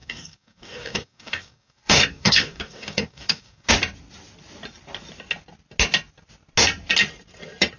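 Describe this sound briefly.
Hammer blows on the top die of a guillotine-style forging tool sitting on an anvil, forging a red-hot steel bar between its dies.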